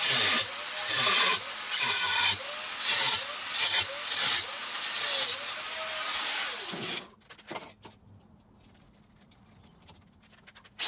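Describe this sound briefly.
Hand-held electric power tool working metal in repeated passes, played back fast-forwarded.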